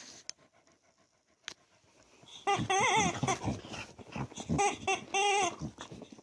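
A dog biting a rubber squeaky chicken toy: a few loud, wavering squawks from about two and a half seconds in, after faint rustling and a couple of clicks.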